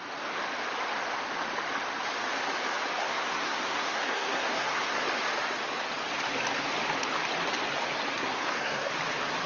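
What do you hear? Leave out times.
Shallow stream running over rocks and stones: a steady rush of water.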